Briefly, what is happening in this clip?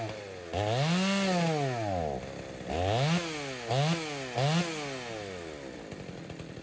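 Ported Dolmar 116si two-stroke chainsaw with a 25-inch bar running in a large log, its revs repeatedly climbing and falling back in short bursts, with two longer spells held at high revs. The owner suspects a fouling spark plug or a fuelling problem behind its uneven running.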